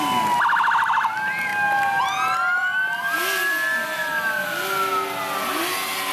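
Several police sirens wailing at once, their pitches sliding up and down out of step with one another, with a fast warbling burst about half a second in.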